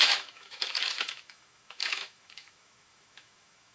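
Plastic candy bag crinkling as it is handled, in a few short bursts over the first two seconds, with a few faint clicks after.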